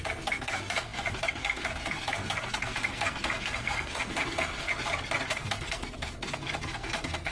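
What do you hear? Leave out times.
Wire whisk beating raw soap batter in a bowl by hand: a fast, steady run of clicking and scraping strokes against the bowl, mixing in fragrance oil as the batter thickens.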